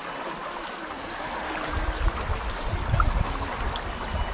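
A swollen, fast-flowing river rushes steadily past the bank, and a low rumble joins it from about two seconds in.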